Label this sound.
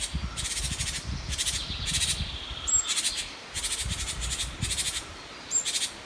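great tit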